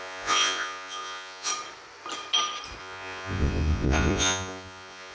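Metal ladle and spoon knocking against a clay pot while stirring frog pieces: a few sharp, ringing clinks spaced about a second apart, with a duller rumble of handling about four seconds in.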